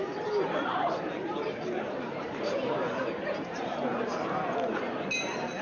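Crowd chatter: many overlapping voices talking at once in a large hall. Near the end, a brief high ring cuts through.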